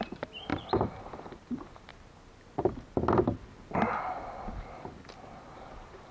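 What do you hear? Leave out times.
Scattered bursts of water splashing and branches rustling around a plastic kayak worked in close among overhanging branches.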